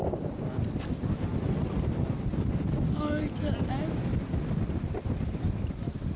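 Wind buffeting the microphone as a rough, uneven low rumble, with faint voices in the background about halfway through.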